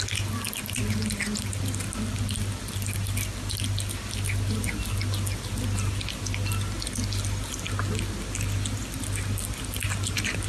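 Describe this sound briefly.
A kitten chewing and biting raw minced meat: faint, irregular small clicks of eating, over a low steady hum.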